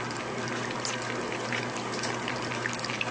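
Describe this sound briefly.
A cat lapping water from a small paper Dixie cup: a rapid, irregular run of soft wet ticks and little splashes as its tongue flicks the water.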